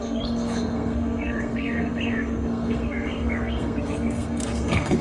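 Songbird chirping in short, repeated curved phrases over a steady low hum. A quick patter of clicks comes near the end.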